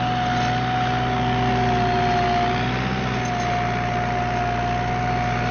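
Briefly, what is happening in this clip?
Massey Ferguson 165 tractor engine running steadily under load while pulling a plough, with a steady high whine over the engine note.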